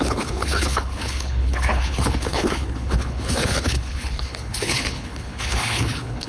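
Cardboard shipping box being opened by hand: flaps pulled apart and handled, with scattered light knocks, scrapes and rustles of cardboard.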